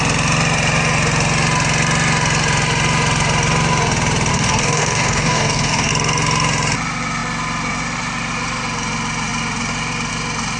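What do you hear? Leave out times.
Walk-behind power tiller's small engine running steadily under load while its rotary tines work the soil.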